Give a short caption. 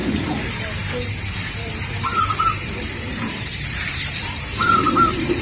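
Caged zebra doves (perkutut) calling.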